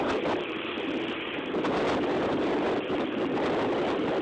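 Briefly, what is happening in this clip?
Motor vehicle running along a road, heard from inside.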